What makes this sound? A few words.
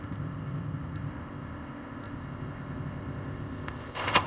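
footsteps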